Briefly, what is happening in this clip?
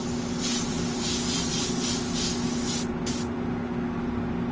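Airbrush spraying chrome paint.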